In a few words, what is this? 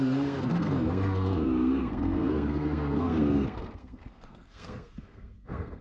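motorcycle engine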